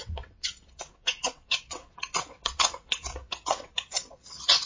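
Close-miked mouth sounds of eating: a quick run of short, wet clicks from chewing, with a louder crisp bite about four and a half seconds in as a raw green onion-type flower stalk is bitten.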